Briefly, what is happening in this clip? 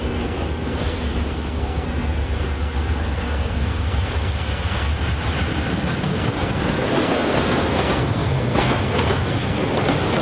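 Two Class 20 diesel locomotives running as they approach, with a strong low engine rumble.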